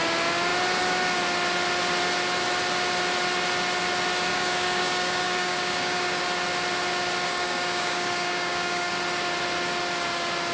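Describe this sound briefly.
FX-61 flying wing's electric motor and pusher propeller in flight, recorded from the onboard camera: a steady, loud drone with air rushing past.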